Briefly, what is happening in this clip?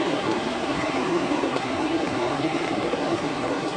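5 kW Chinese diesel air parking heater running steadily several minutes after start-up: an even rushing hum from its blower and burner that holds at one level.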